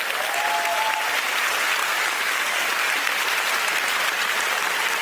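A large audience applauding steadily in a hall, with one brief cheer rising above the clapping about half a second in.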